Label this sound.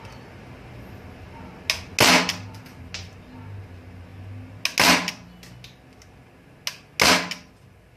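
BB gun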